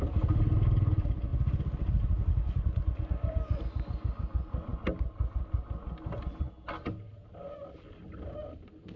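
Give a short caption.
Small motorcycle engine running under way, with heavy wind rumble on the handlebar-mounted microphone.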